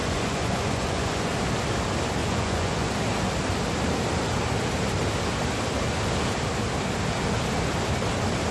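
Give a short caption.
Shallow rocky stream rushing over stones: a steady, even rush of water.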